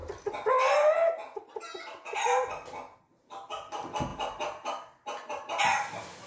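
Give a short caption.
Repeated chicken clucking and crowing calls, with an occasional knock.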